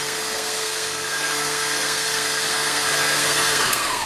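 Electric stand mixer running steadily at speed, whisking cream and condensed milk, its motor whine holding one pitch over a low hum. At the very end it is switched off and the whine begins to fall as the motor winds down.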